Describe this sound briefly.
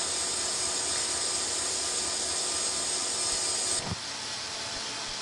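EMD GP7 diesel locomotives idling up close, their two-stroke V16 engines giving a steady low pulsing drone with a bright hiss on top.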